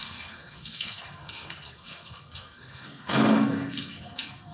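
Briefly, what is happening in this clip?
Water jet from a garden hose pistol-grip spray nozzle hissing and spattering onto a bicycle wheel and wet tile floor, in several bursts.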